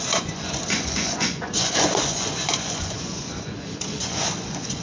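Metal spoon stirring dry puffed rice in a steel bowl: the grains rustle and the spoon clinks against the bowl's sides at irregular moments, the sharpest clink about two seconds in.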